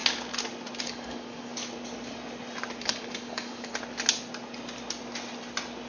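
Scattered, irregular light clicks and crackles from dry spaghetti and its packaging being handled over a pot of boiling water, the sharpest click a little past halfway, over a steady low hum.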